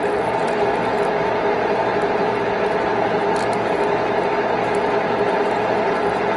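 A 1616 metal lathe running steadily with a constant whine while a twist drill in the tailstock bores into the spinning chuck backplate blank, with faint scratchy ticks from the chip curling off the drill.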